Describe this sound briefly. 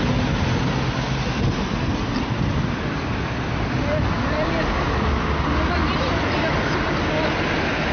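Urban road traffic.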